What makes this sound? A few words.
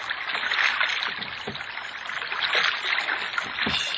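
water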